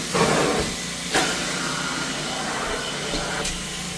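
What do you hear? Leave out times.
Carpet extraction wand working over carpet: a loud, steady hiss of spray and vacuum recovery airflow.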